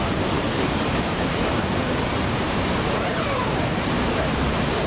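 Dense artificial rain from the Rain Room installation pouring onto a metal grate floor: a loud, steady hiss of falling water. Faint voices come through it around the middle.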